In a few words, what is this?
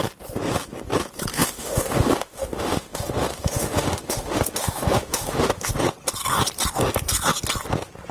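ice eating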